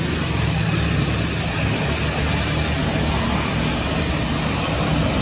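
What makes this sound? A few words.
rumble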